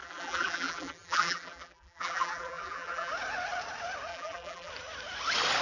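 Electric motor of a radio-controlled mud truck whining, its pitch rising and falling with the throttle as the tyres churn through mud. Near the end a louder hiss of splashing and spinning tyres takes over as it drives through a muddy puddle.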